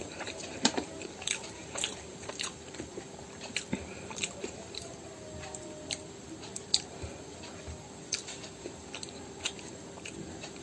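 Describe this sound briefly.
Close-up eating sounds of a person chewing and biting gobhi paratha (stuffed flatbread) with curd: many short, irregular mouth clicks and smacks, over a steady faint hum.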